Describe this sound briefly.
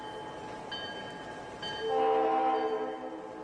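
Diesel locomotive air horn sounding several multi-note blasts for a grade crossing.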